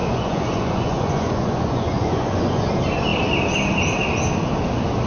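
Woodland creek ambience: a steady rush of flowing water with birds chirping high above it. About three seconds in, a rapid warbling bird call runs for over a second.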